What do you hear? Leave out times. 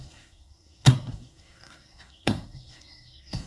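Homemade slime being kneaded and pressed down by hand on a plastic tablecloth.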